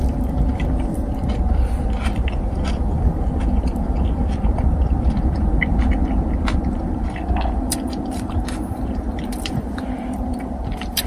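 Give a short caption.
Close-up biting and chewing of a crispy fried-chicken sandwich, with many small crunches and wet mouth clicks scattered throughout, over a steady low rumble.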